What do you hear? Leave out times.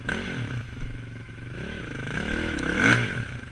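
Enduro motorcycle engine revving up and down again and again through the gears, with clattering and knocks.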